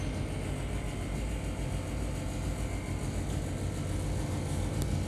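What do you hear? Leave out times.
A steady, low mechanical hum that does not change.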